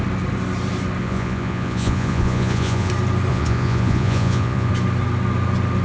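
Steady low mechanical hum of background machinery, with a thin higher tone joining about three seconds in and a few faint clicks and taps.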